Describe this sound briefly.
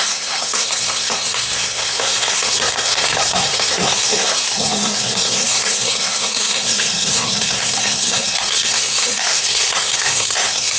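Two skin-on trout fillets frying skin side down in a hot frying pan of oil, sizzling steadily with many small crackles and spits.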